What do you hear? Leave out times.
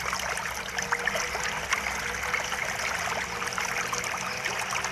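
Shallow stream running and splashing over rocks: a steady rush of water with fine bubbling crackle.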